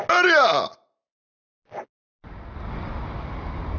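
A loud, short voiced exclamation falling in pitch, then silence and a brief blip. From about two and a half seconds in, a steady low rumble of vehicle and street traffic noise begins.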